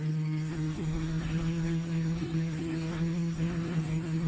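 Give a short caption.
Mini tricopter's electric motors and propellers buzzing steadily in flight, heard close up from the keychain camera on its frame.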